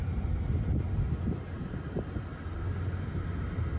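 Steady low rumble of road and engine noise inside a moving Mercedes-Benz car's cabin, with a few faint knocks about one to two seconds in.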